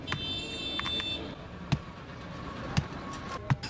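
Street traffic with a vehicle horn sounding for the first second and a half. After it come about three sharp knocks of a large knife chopping into palm fruit husks.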